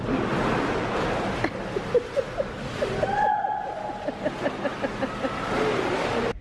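Pool water splashing hard as children splash each other, mixed with children's shouts and squeals. It cuts off suddenly near the end, leaving a quieter stretch with a few clicks.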